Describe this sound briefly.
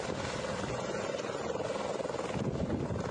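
Light single-engine helicopter's turbine and main rotor running steadily as it hovers low and sets down on grass.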